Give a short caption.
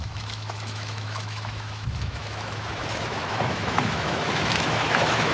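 Pneumatic feeding system of a salmon farm.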